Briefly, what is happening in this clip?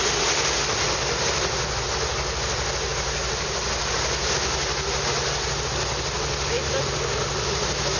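Boat's engine running steadily under way, with the rush of its wake and wind on the microphone.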